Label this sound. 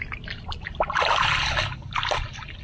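water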